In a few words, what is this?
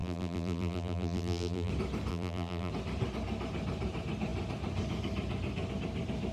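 steam engine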